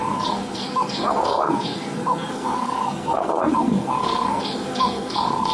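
Bush ambience: a bird repeating a held whistled note followed by a short hooked one, with runs of quick high chirps from insects or birds above it. Two louder sliding calls come about a second in and again about three and a half seconds in.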